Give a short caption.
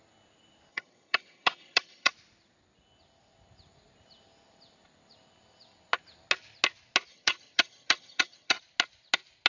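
Hammer driving a nail through a pre-drilled hole in a steel pipe into a wooden handle.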